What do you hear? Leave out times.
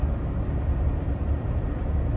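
Scania OmniDekka double-decker bus heard from on board while it is driven.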